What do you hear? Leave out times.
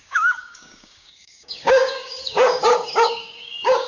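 A series of farm-animal calls.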